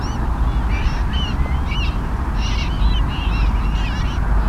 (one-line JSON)
{"title": "Budle Cottages, Bamburgh, UK - pink-footed geese ... calls and whiffling ...", "date": "2019-11-02 16:16:00", "description": "pink-footed geese ... calls and whiffling ... SASS ... skein coming over ... whifffling is when they lose height rapidly by dispelling the air from their wings ... some times they will even fly upside down keeping their head still ... bird calls ... black-headed gulls ... background noise ...", "latitude": "55.61", "longitude": "-1.76", "altitude": "3", "timezone": "Europe/London"}